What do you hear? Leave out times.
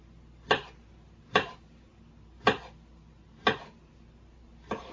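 Kitchen knife slicing a peeled banana on a wooden cutting board.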